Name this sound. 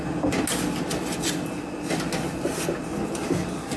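oven rack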